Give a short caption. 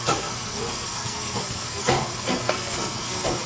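Steady hiss over a low hum, with irregular knocks and clatter of work.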